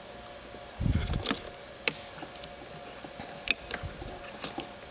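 Sharp plastic clicks and taps from a Panasonic Toughbook CF-30 keyboard being pressed down and prodded with a small tool as it is worked into its seat. A dull thump comes about a second in, and a faint steady hum runs underneath.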